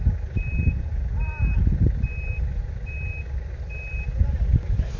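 A vehicle's reversing alarm beeping steadily, a short high beep a little under once a second, over a low rumble.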